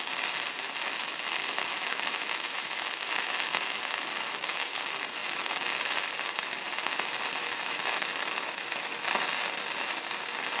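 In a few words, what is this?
welding arc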